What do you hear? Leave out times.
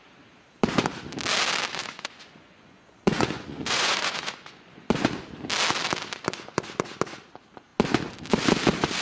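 FP B307 "Armageddon" 120-shot multi-calibre firework battery firing in sequence.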